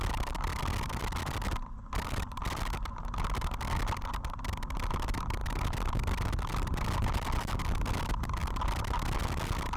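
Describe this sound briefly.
Loud, steady rush of wind and rolling rattle on the microphone of a camera riding a mountain bike fast down a gravel track.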